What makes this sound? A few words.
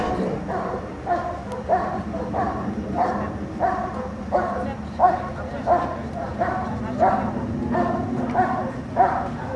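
dog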